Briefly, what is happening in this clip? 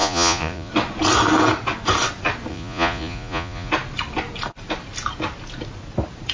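Close-miked eating of enoki mushrooms in sauce: wet chewing and lip smacks.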